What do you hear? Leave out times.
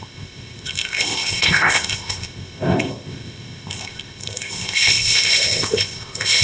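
Water splashing and sloshing in short irregular bursts as a hooked catfish rolls at the surface beside the boat.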